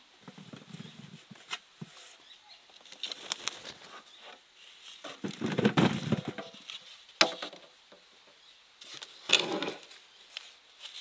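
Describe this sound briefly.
Fruit tipped from wooden crates into a large metal basin: several pours of fruit rolling and knocking onto the metal, with rustles and knocks of the crates in between.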